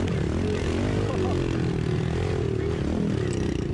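Kawasaki KLX110 pit bikes' small four-stroke single-cylinder engines running at low speed on a dirt track, the engine note rising and falling with the throttle.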